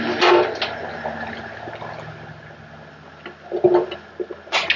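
A metal ladle scooping corn and crawfish out of a large pot of crawfish boil water, with splashing and dripping. Sharp clanks of the ladle against the pot come about half a second in and again twice near the end.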